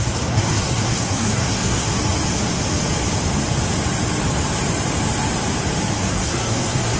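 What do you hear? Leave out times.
Steady rushing roar of the HSBC Rain Vortex, a very tall indoor waterfall, its water pouring down without a break.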